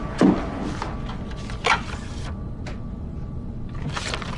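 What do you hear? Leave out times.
Paper rustling and crinkling as a folded note is pulled from under a napkin and unfolded.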